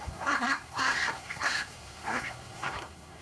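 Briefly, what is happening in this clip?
Ducks quacking.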